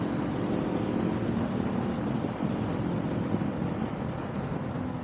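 Motorcycle engine running under way, mixed with steady wind and road noise on a head-mounted camera.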